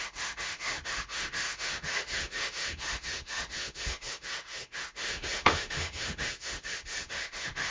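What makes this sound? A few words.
sandpaper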